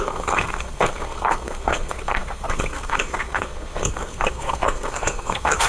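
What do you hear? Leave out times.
Close-miked chewing of spicy tteokbokki (rice cakes in sauce): a steady run of wet mouth clicks and smacks.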